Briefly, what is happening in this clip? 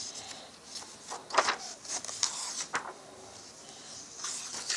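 Pages of a thick printed book being turned and flipped by hand: irregular dry paper rustles and flutters.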